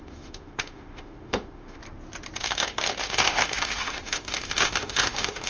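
A few light plastic clicks as a trading card is handled at a rigid plastic toploader, then, about one and a half seconds in, the foil wrapper of a football card pack crinkling and tearing as it is ripped open, for about three seconds.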